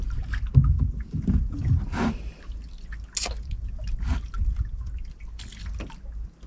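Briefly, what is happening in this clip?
Water splashing and dripping against a fishing boat, with scattered knocks and clicks.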